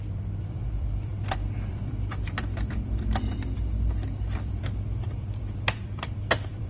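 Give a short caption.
Scattered clicks and light taps of a metal hard-drive caddy holding an SSD being handled and pushed into a laptop's drive bay.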